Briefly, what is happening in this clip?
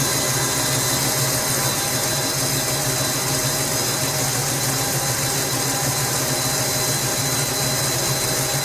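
Steady whirr of a Meccano model crawler tractor's electric motor and gear train running at raised revs, driving the cord winch that lifts the scraper blade.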